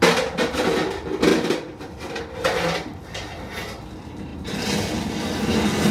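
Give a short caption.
Small metal cubes clinking and clattering as they are dropped into a hot crucible in a gas-fired melting furnace, in several handfuls.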